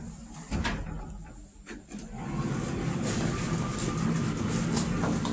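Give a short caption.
KONE EcoDisc machine-room-less traction elevator car running: a steady hum and rumble of the car and its drive.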